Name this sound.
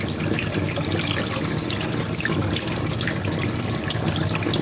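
running water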